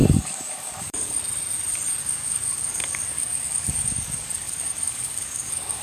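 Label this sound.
insects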